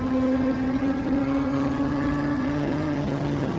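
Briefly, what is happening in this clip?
Superbike engine pulling at very high speed, well over 200 km/h, over a rush of wind.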